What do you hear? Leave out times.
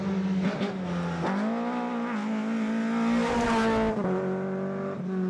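Rally cars, among them Lada saloons, passing one after another at full throttle, their engines revving up and dropping back again and again through gear changes, with bursts of tyre noise.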